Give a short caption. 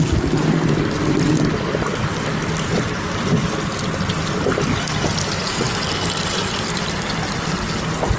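Danby DWM17WDB portable washer filling: water pouring steadily from its inlet into the tub.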